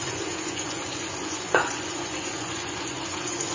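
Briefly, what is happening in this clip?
Chopped onions sizzling steadily in hot oil in a nonstick kadai.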